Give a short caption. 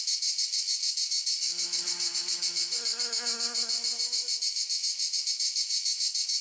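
Cricket trilling.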